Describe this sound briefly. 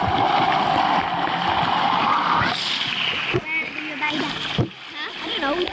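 Swimming-pool water picked up by a GoPro underwater.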